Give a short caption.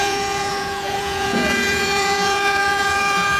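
COMEID CNC router with six spindles, its spindles whining at a steady high pitch while the bits cut templates.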